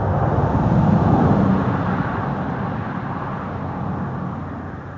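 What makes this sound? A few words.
rifle shot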